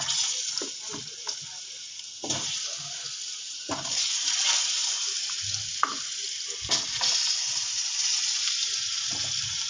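Small halved potatoes frying in hot oil in a wok: a loud, steady sizzle that starts abruptly just after the beginning, with a few short knocks as the pieces go in and are moved about.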